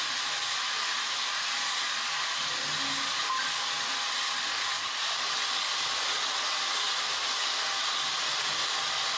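Steady hiss with a brief high blip about three seconds in; it cuts off suddenly near the end.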